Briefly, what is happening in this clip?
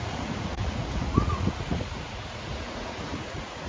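Steady hiss of rain on a car's windshield and roof, heard from inside the car.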